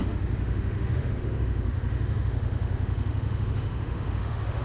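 Motorcycle engine running steadily on the move, with a heavy low rumble.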